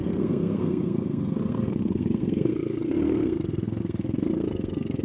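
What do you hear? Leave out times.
Dirt bike engine running under load on a trail ride, the revs rising and falling with the throttle and easing off briefly a few times.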